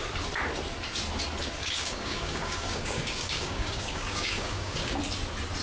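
Footsteps scuffing and crunching on the wet, gritty floor of a slate-mine tunnel, a step every half second to a second, over a steady low rumble.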